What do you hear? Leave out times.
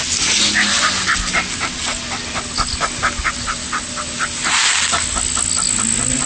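A dog digging with its nose down in mown grass.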